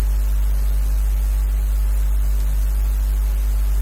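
Loud, steady low electrical hum with a buzzing row of even overtones, unchanging throughout, typical of mains hum picked up on the microphone line.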